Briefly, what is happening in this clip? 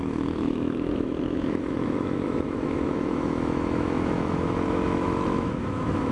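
Honda dual-sport motorcycle's single-cylinder engine running under way, its pitch rising slowly as the bike gains speed, with wind rush on the microphone.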